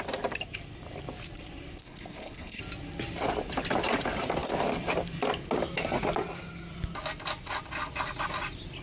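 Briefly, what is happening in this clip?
Scattered metallic clinks and taps of steel parts being handled: bearing caps and their bolts being set onto a truck differential carrier, with a hand wrench on the bolts.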